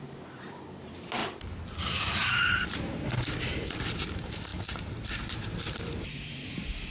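Leather being handled and pressed by hand around a dagger scabbard. A sharp tap comes about a second in, then rustling and creaking with a brief squeak, then a run of small crackles and clicks that cuts off abruptly about six seconds in.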